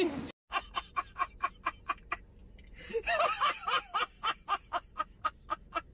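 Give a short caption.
A man laughing hard in rapid 'ha-ha-ha' pulses, in four fits separated by short breaths.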